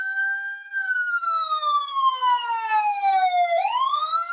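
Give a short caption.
Fire truck siren wailing as the countdown timer's alarm at zero. Each cycle climbs quickly in pitch, holds briefly at the top.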